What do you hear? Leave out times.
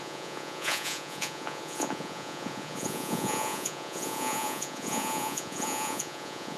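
Cordless drill boring a pilot hole through a wooden crossbar into a wheel hub.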